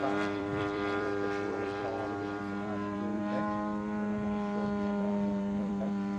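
Radio-controlled model airplane's engine and propeller droning steadily in flight, the pitch shifting a little partway through.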